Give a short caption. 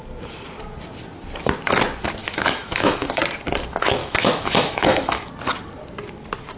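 A deck of oracle cards being shuffled by hand: several bursts of quick card snaps and flicks, with single clicks in between.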